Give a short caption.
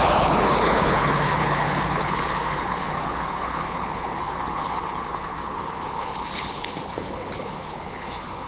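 A road vehicle passing.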